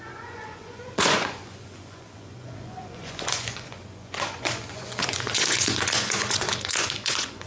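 Crinkly plastic snack wrappers being handled: one sharp rustle about a second in, then a run of rapid crinkling through the second half.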